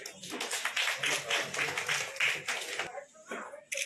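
Applause from a small audience in a hall, dying away about three seconds in, followed by a couple of sharp clicks near the end.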